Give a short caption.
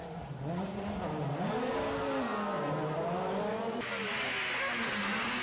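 Rally car engines revving hard, the pitch climbing and dropping again and again with throttle and gear changes. First comes a Peugeot 207 S2000's naturally aspirated four-cylinder sliding through a corner.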